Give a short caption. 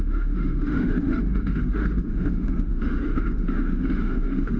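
Polaris RZR 570 side-by-side's single-cylinder engine running steadily while driving along a dirt trail, a continuous low drone whose pitch shifts a little now and then.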